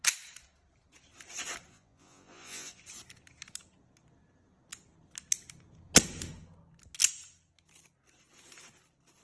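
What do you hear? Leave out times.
Airsoft pistols firing single shots, a dozen or so spread out with pauses, each a sharp crack. Between the shots come softer rustling and clacks of the replica pistols being handled and taken from a foam-lined case.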